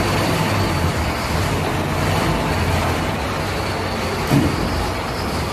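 Scania F310 coach's diesel engine running as the coach pulls slowly forward: a steady low drone. A short knock sounds about four and a half seconds in.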